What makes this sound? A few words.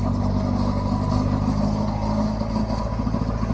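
forklift engine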